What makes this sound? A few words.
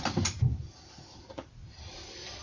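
drill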